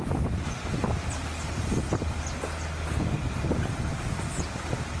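Rail maintenance motor car's engine running as it moves off along the track, with a few short metallic clanks from its wheels and wind on the microphone.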